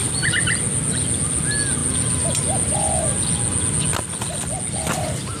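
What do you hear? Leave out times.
Spotted doves cooing.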